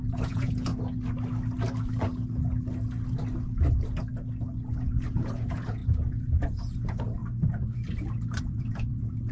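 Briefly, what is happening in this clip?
Water lapping and slapping against the hull of a small boat, in many short irregular splashes with a few louder slaps, over a steady low hum.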